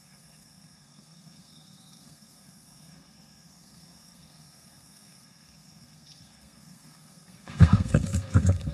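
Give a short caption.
Knocks, bumps and rattles of a fisherman moving about and handling gear on a plastic fishing kayak, in two loud clusters with a long quiet stretch between.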